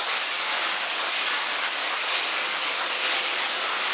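Vertical packaging machine running, a loud steady mechanical noise with no clear rhythm or pitch.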